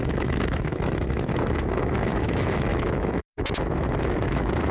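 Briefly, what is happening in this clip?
Steady wind rush on the microphone, with road and engine noise from a pickup truck moving at speed.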